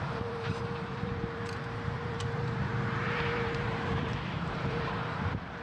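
Federal Signal Thunderbolt 1000T siren holding one steady tone, the Alert signal, swelling and fading slightly in loudness as it rotates, under a steady low rumble.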